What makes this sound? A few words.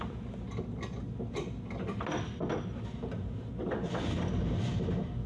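chain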